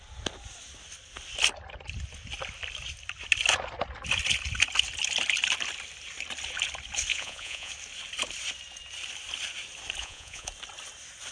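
Live fish thrashing in a plastic tub of water, splashing and sloshing, loudest about three and a half to five and a half seconds in, with scattered sharp knocks.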